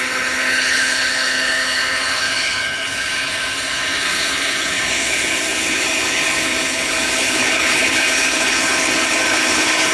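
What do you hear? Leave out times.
Petrol-engined radio-controlled model helicopter in flight, its small two-stroke engine running steadily with the whir of the rotor blades.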